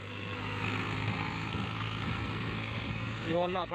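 Farmtrac Champion tractor's diesel engine running steadily under load as it drags a rear levelling blade through soil.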